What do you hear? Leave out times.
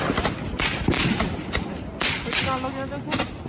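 Consumer fireworks going off: a rapid, irregular string of sharp pops and bangs, from a handheld Roman candle firing into the sky and fireworks on the street.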